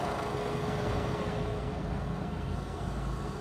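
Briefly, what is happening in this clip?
Nissan Navara's 2.3-litre four-cylinder diesel idling steadily with the bonnet open.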